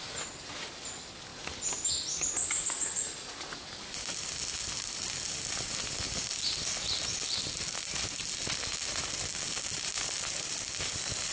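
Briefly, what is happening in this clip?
A few bird chirps.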